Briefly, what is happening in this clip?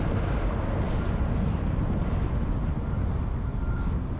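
Steady road, tyre and wind noise from a car driving through city traffic.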